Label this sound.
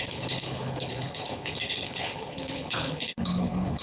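frying fat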